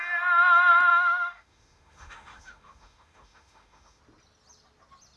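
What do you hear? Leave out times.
Chickens calling and a rooster crowing.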